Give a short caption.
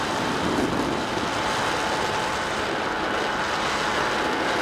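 Onboard recording from an electric RC Bix3 glider in flight: a steady motor and propeller whine, with wind rushing over the microphone.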